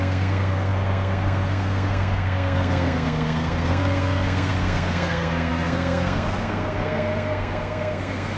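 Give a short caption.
Cat 385C LME excavator's diesel engine running steadily under working load, its note dipping briefly and recovering several times.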